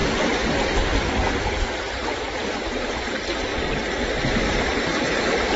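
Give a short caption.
Steady rush and splash of sea water.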